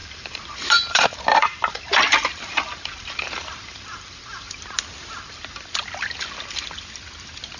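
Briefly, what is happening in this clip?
Water trickling, with scattered knocks and clinks.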